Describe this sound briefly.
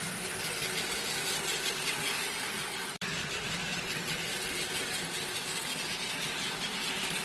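Several battery-powered Plarail toy trains running on plastic track: a continuous whir of small gear motors with wheels rattling on the rails, growing louder and softer as trains pass near and move away.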